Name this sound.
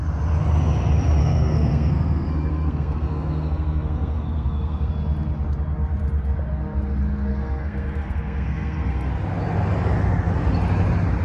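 engine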